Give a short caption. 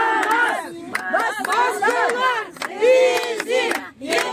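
Several women shouting and screaming over one another in high, strained voices, in loud waves broken by brief gaps.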